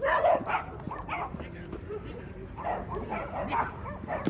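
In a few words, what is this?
dog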